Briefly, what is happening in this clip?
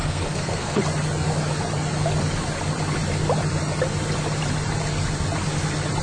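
A canoe's electric motor hums steadily with a low tone while the canoe is under way.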